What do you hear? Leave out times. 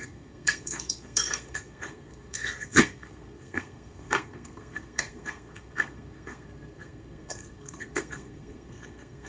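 Close-up eating sounds: chewing with wet lip smacks and sharp clicks of a metal fork and chopsticks on a plate as grilled fish is picked apart.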